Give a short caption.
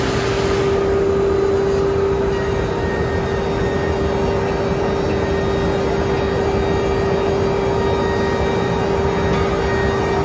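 WoodMaster WM 246 TF automatic edge banding machine running as a laminated board feeds through it.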